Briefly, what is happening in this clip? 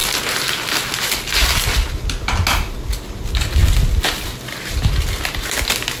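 Paper and plastic wrapping crinkling and rustling in irregular bursts as a potted plant is unwrapped by hand, with scissors cutting the plastic sleeve around the pot.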